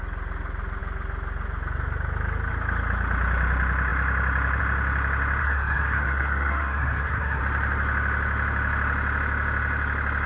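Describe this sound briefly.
Zetor 5245 tractor's four-cylinder diesel engine heard from inside the cab, running steadily at idle.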